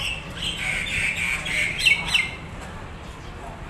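Birds calling, a run of short chirps and squawks with two sharp downward-sliding calls, the loudest, about two seconds in.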